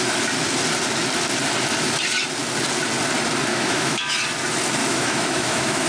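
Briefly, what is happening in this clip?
Pork pieces sizzling in hot oil and sauce, a steady hiss broken by occasional sharp clicks of a utensil against the pan.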